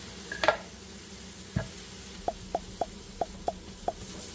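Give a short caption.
Plastic cling wrap crinkling as pieces of boiled beef are wrapped by hand.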